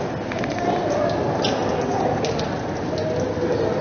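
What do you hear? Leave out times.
Steady background rush with scattered light clicks and faint distant voices.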